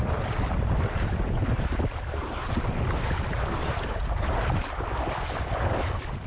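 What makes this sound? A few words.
wind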